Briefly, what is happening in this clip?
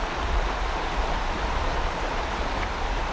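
Steady rain with water running over the ground: a continuous even hiss.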